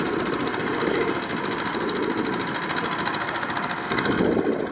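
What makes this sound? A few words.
hand tractor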